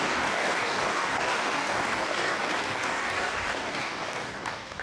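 Audience applauding, many hands clapping steadily, then dying away near the end.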